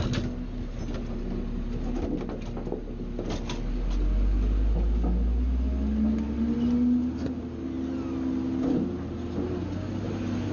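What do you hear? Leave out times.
Automated side-loader garbage truck working: the diesel engine revs up to drive the hydraulic lifting arm, which tips wheeled carts into the hopper with sharp bangs.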